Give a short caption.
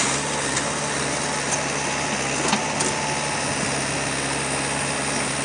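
Diesel engines of a Mahindra 575 DI tractor and a JCB 3DX backhoe loader running together as the tractor hauls a trolley loaded with mud through soft ground.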